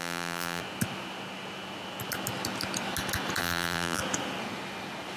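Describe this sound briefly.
Computer keyboard typing, faint.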